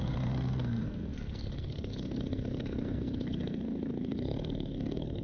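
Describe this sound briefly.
Senior Telemaster RC airplane's hand-started engine running steadily in flight with a constant pitched drone.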